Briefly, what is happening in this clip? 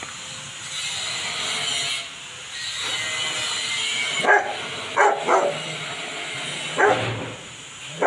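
Rottweiler barking: scattered single barks.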